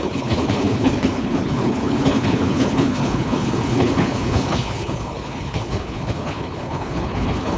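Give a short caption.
Electric commuter trains passing close by along the line, one after another, with the steady sound of wheels running on the rails.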